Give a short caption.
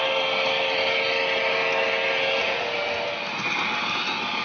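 Model steam locomotive's sound system blowing two long chime-whistle blasts.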